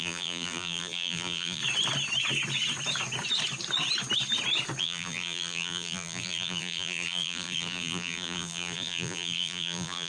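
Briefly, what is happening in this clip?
A crowd of Khaki Campbell ducklings peeping: many short, high calls overlapping in a continuous chorus.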